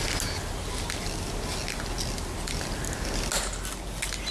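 Metal-tapped heels of marching honor guard sentinels striking the stone plaza in slow cadence, a sharp click about every 0.8 s. A louder heel click comes near the end as they halt. A low rumble of wind on the microphone sits underneath.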